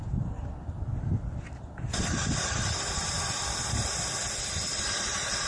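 Water running from an outdoor spigot into a one-gallon plastic hand-can sprayer, a steady hiss that starts about one and a half seconds in and stops abruptly shortly before the end. A few low knocks of handling come before it.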